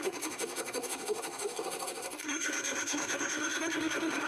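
Steel rasp stroked back and forth across a hickory axe handle, a steady rasping of wood being shaved down as the handle's sides are flattened. It grows louder about halfway through.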